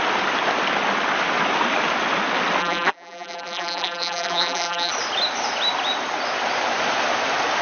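Fast-flowing river water rushing over rapids, a steady even noise. A little over two and a half seconds in it cuts off abruptly and fades back in as softer running water, with a bird giving a quick series of short, high, falling chirps.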